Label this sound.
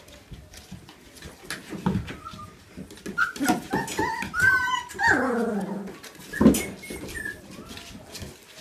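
puppy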